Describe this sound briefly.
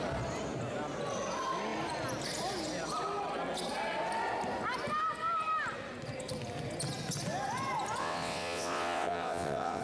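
Basketball game in a large gym: a basketball bouncing on the court, with players' and spectators' voices throughout, echoing in the hall.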